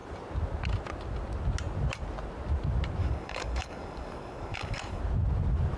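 Sharp clicks from a Kel-Tec RFB rifle being handled while a failure to feed is cleared, mostly in close pairs, four pairs in all, over a low rustle.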